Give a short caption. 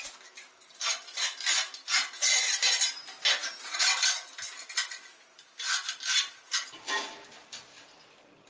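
Steel file rasping against the edge of a ceramic wall tile in several bursts of quick scraping strokes.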